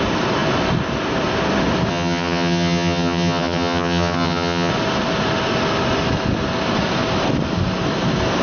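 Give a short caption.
Jet aircraft noise on an airport apron: a steady rushing drone with a constant whine.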